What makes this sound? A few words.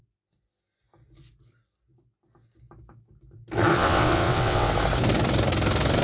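engine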